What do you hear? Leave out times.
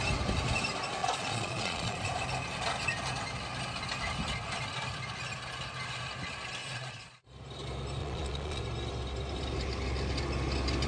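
Landini 8-310 tractor's diesel engine running steadily while it pulls a LandStal cultivator through the soil, with the implement rattling and clattering.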